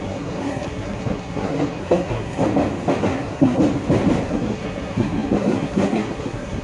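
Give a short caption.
Yokohama Minatomirai Railway Y500-series electric train pulling away and running through a subway tunnel, heard at the gangway between cars. Its traction motors whine in several tones rising in pitch as it accelerates, building into loud wheel-and-rail noise.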